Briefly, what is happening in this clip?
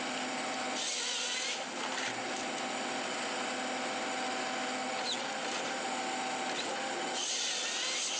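A forestry harvester running steadily while its head feeds a felled tree trunk through its rollers and delimbing knives.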